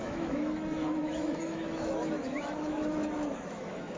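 Cattle mooing: one long, steady, drawn-out moo lasting about three seconds, over the murmur of a crowd.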